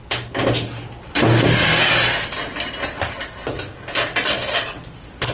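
Cordless drill running in short bursts on a small screw at a cabinet door fitting: a brief whir, a longer run of about a second, and another short whir near the end, with light clicks and handling knocks in between.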